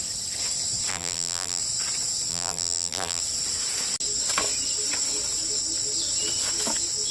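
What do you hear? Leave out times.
Steady, high insect chorus shrilling without a break.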